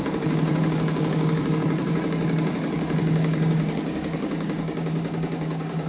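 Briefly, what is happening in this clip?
Sewing machine stitching a seam that joins two patchwork squares.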